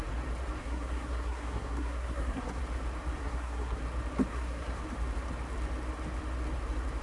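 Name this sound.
rumble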